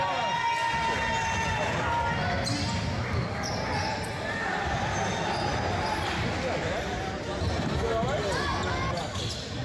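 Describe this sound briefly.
Basketball game sounds in a large gym: the ball bouncing on the hardwood court, sneakers squeaking in short high bursts, and players and spectators calling out, echoing in the hall.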